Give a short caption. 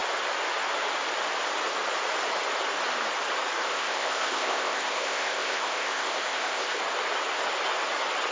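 Flowing stream water, a steady even rush with no distinct splashes.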